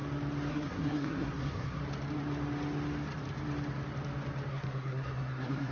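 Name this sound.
car engine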